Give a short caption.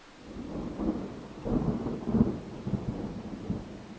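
Thunder rumbling over a steady hiss.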